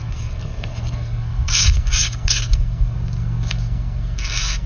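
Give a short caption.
Kitchen knives clicking and scraping against each other as they are handled in a tray and set down.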